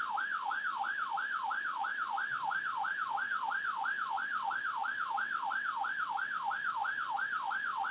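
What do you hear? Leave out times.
A weather alert radio's warning alarm.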